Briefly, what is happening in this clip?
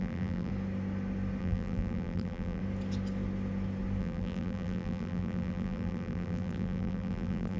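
A steady low mechanical hum runs throughout, with a few faint, scattered clicks and scrapes of a plastic spoon scooping sticky rice out of a bamboo tube.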